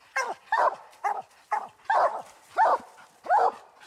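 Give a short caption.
Coonhounds barking treed at the base of a tree.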